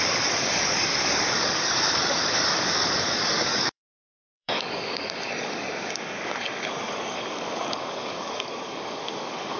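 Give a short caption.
Whitewater rapids rushing steadily, a dense churning water noise.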